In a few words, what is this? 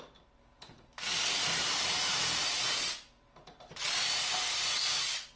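drill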